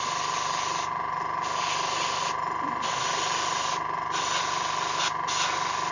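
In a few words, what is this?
airbrush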